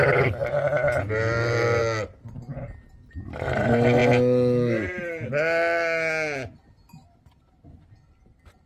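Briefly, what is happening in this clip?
Goats bleating.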